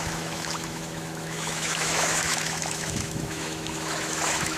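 Boat motor idling with a steady hum, under wind and water noise.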